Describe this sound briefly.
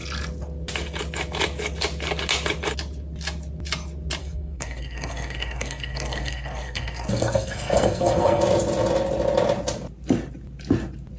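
Home kitchen prep sounds. First a run of quick light clicks from a wooden spoon working in a glass sauce bowl.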